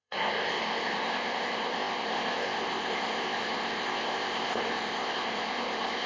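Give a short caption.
Steady whirring drone heard inside a stopped car with its engine running, a low steady hum under an even fan-like whir.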